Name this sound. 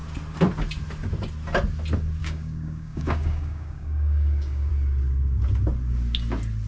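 knocking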